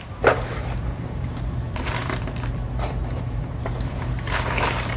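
Plastic packaging around a hair bundle crinkling as it is handled, in a few rustles with the loudest about half a second in, over a steady low hum.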